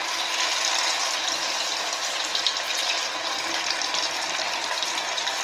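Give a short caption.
Marinated chicken pieces deep-frying in hot oil: a steady sizzle dotted with fine crackles.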